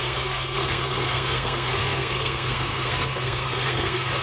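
Electric tilt-head stand mixer running at speed, beating cake batter in a steel bowl: a steady motor whir with a constant low hum. It cuts off just after the end.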